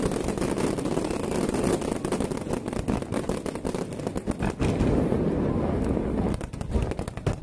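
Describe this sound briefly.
Fireworks display going off in a dense, unbroken barrage of bangs and crackling.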